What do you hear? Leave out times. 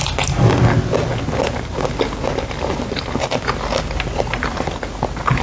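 A person chewing and crunching food.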